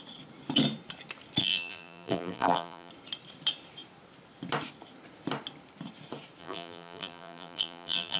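Irregular metallic clinks and knocks of bolts, nuts, washers and tools being handled. One strike a little over a second in leaves a brief ringing note.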